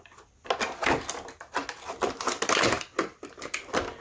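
Plastic toy packaging crinkling and crackling, with a rapid, irregular run of small clicks and taps as an action figure and its parts are handled; busiest a little before three seconds in.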